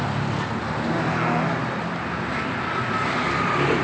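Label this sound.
traffic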